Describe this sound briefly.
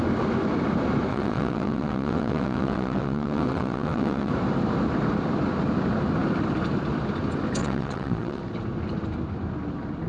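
Stage 2-tuned 2019 VW Golf R's turbocharged four-cylinder engine running on track under heavy road and wind noise.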